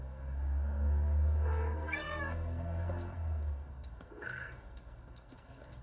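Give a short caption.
Bengal kittens mewing.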